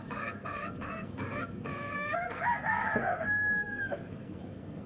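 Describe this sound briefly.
Rooster calling.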